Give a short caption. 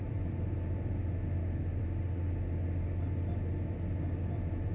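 Tractor engines running steadily, in three cut-together takes. First a John Deere tractor with a disc mower, its engine hum carrying a steady high whine.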